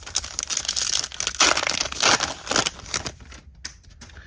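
Foil wrapper of a trading-card pack (2022 Topps Chrome Sapphire) being torn open and crinkled by hand, with sharp crackles loudest in the middle that die away near the end.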